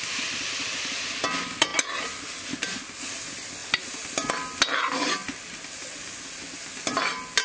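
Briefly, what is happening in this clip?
Half-cooked thazhuthama leaves sizzling in coconut oil in a wok while a metal spatula scrapes them out.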